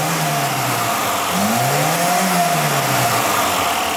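Lada inline-four engine blipped twice on the throttle, the revs rising and falling each time with the second rise higher, then settling back to idle; it is running on fresh oil that is mixing with the lithium grease it had been run on.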